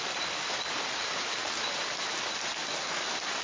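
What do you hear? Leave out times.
Steady rain falling on dense rainforest foliage: an even hiss with scattered drip clicks. A thin, steady high tone runs through it.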